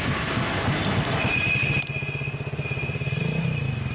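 A motor vehicle engine running close by, a steady low pulsing rumble, joined by a thin high whine from about one and a half seconds in; the sound drops in level about halfway through.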